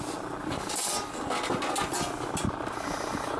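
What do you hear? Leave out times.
A sheet-metal breaker box cover being handled and taken off: several light knocks and clicks.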